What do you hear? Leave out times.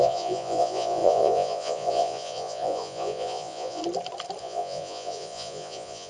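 Muffled underwater water noise picked up through a camera's underwater housing.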